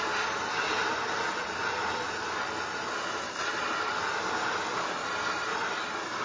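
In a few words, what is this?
welding torch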